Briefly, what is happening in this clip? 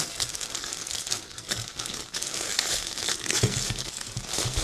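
Plastic packaging handled by hand: a clear plastic clamshell and a soft plastic wrap crinkling and crackling.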